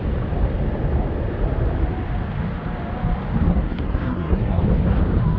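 Wind buffeting the microphone of a moving camera: a steady, loud rumble. A faint wavering whine sits underneath it.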